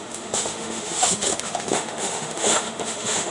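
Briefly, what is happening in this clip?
Cardboard product boxes being handled and pulled out of a cardboard shipping box: irregular rustling, scraping and light knocks of cardboard on cardboard.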